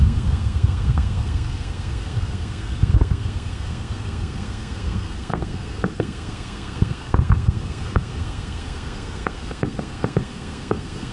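Aerial fireworks bursting: a loud boom at the start that rumbles away, then scattered sharp cracks and pops from about five and a half seconds in, coming more often near the end, over a steady low rumble of wind on the microphone.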